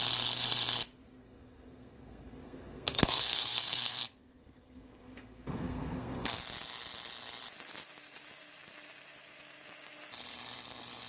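Wire-feed welder arc crackling as weld beads are laid on a steel shaft coupler, strengthening its tack welds. Three bursts with abrupt starts and stops: about a second at the start, another about three seconds in, then a longer run of about five seconds that carries on to the end.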